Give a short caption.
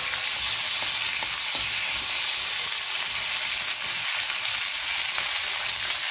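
Shallots, garlic and green tomato pieces sizzling steadily in hot oil in an iron kadai. A wooden spatula stirs them, with scattered light scrapes and knocks against the pan.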